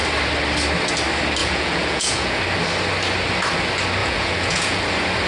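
Steady low background hum with a few scattered light clicks and ticks of tools and parts being handled under the hood of a car during radiator removal. The sharpest click comes about two seconds in.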